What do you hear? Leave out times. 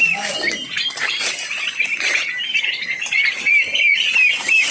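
A flock of two-month-old turkey poults peeping continuously, many short high chirps overlapping one another.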